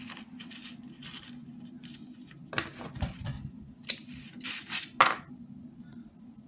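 Craft scissors snipping glitter washi tape: a handful of short, sharp snips and rustles from about two to five seconds in, the last ones loudest.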